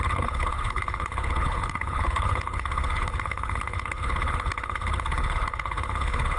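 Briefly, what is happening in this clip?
Pulling tractor's engine running steadily at idle while hitched to the pulling sled, before the pull.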